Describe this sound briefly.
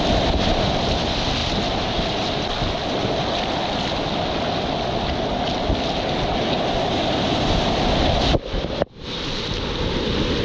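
Whitewater rapids rushing loudly and steadily, with wind buffeting the microphone.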